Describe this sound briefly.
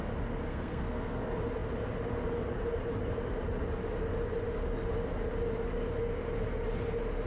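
Tokyo Metro 02 series subway car running, heard inside the car.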